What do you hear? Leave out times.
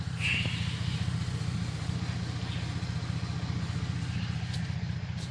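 A 2013 Chevrolet Silverado's 4.3-litre V6 is idling steadily with its muffler deleted.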